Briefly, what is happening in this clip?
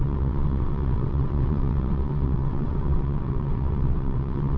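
Steady road and engine noise of a BMW 220d xDrive Gran Coupe with its four-cylinder diesel, cruising on the autobahn: an even low rumble that holds level throughout.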